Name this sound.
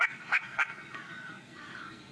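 turkey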